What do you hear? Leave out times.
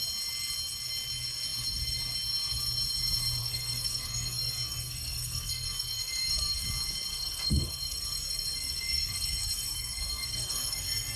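Railway level-crossing warning alarm sounding continuously as a steady high-pitched tone, signalling that the barrier is down for an approaching train.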